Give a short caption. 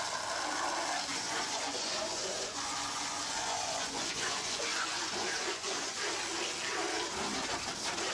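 Water jets from a fire-engine-style water-cannon attraction spraying and splashing, a steady rushing hiss throughout.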